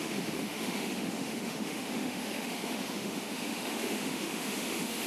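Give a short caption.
Sea surf breaking and washing over a rocky shore, a steady rushing noise.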